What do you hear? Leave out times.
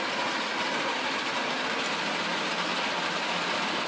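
Walk-behind rice reaper running on the spot, its small engine going steadily at speed with the cutter mechanism working, a loud, dense mechanical running noise.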